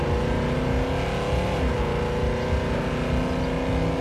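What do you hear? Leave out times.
Dubbed racing-car engine sound, the engines held at high revs at a steady pitch.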